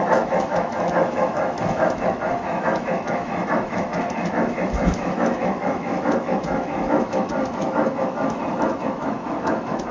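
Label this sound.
model train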